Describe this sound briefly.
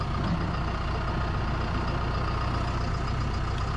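John Deere 310L EP loader backhoe's 69 hp Tier 4 diesel running as the machine is driven about.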